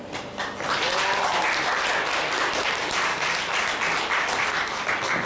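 Audience clapping, starting about half a second in and breaking off just before the end.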